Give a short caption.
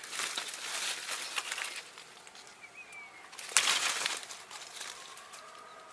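Leaves and branches rustling in several bursts as someone pushes through undergrowth, with short bird chirps in the quieter stretches between.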